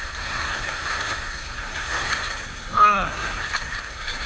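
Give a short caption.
Shallow water lapping and trickling over the rocks at the shoreline, with small splashes and faint clicks from hands working in the water.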